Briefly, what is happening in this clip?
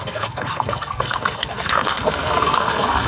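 Petrol glugging out of an upturned bottle through a plastic funnel into a motorcycle's fuel tank.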